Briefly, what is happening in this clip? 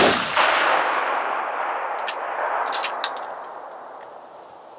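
A single rifle shot from a scoped rifle.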